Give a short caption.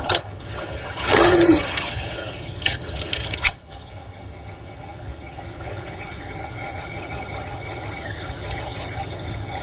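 A few sharp knocks and rustles from the chest-mounted camera being handled.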